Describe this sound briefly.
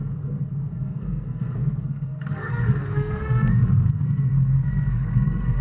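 Skater 368 race catamaran's engines running at low speed with a deep rumble.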